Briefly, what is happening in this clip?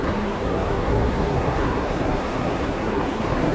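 Rough storm surf breaking and washing around the wooden pilings of a pier.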